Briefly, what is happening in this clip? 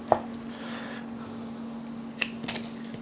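Knife cutting raw pork shoulder on a wooden cutting board.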